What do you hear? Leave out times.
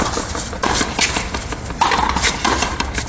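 Frontenis rally.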